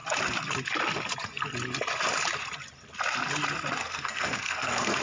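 Water splashing and trickling in a net of live fish in shallow water as the fish are lifted out by hand, a scatter of short splashes with a brief lull about three seconds in.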